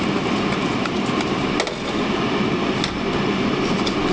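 Parboiled potato chunks tumbling and knocking around inside a stainless steel saucepan as it is swirled to rough up their surfaces: a steady rumble with sharper knocks about once a second.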